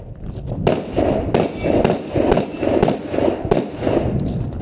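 Six rifle shots fired at a steady pace, one every half to three-quarters of a second, starting about a second in, each followed by a short echo.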